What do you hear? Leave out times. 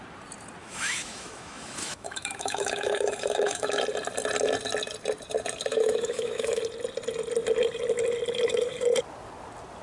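Coffee poured from an aluminium camping kettle into the steel cup of a vacuum flask.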